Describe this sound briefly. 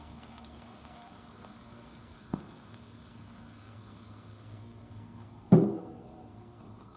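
Onions, mushrooms and green peppers sizzling in butter on a hot flat-top griddle, a steady hiss. A siren rises and falls faintly behind it, a few light clicks are heard, and one sharp knock comes late on.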